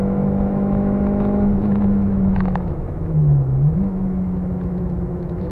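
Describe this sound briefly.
Car engine heard from inside the cabin, accelerating hard on a race track.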